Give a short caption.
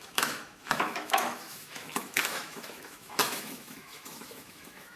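Cardboard shipping box being torn open by hand: packing tape ripped off and cardboard flaps scraped and rustled, in a run of irregular short rips and knocks.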